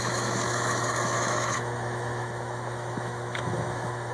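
Z-scale model train running along its track: a faint steady electric hum, with a hiss that drops away about two seconds in.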